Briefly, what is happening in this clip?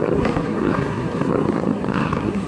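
Domestic cat purring steadily right at the microphone.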